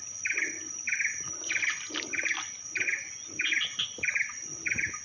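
Swamp insects calling: a steady high-pitched drone, with a buzzy chirp repeating a little under twice a second. Soft splashes of water come in now and then.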